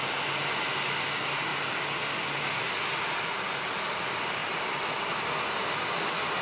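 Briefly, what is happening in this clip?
Boeing 737-400's CFM56-3 jet engines running at taxi power: a steady, loud rush with a whine.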